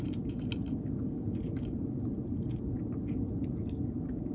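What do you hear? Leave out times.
A cat crunching dry kibble from a dish: irregular clusters of crisp crunches, over a steady low hum.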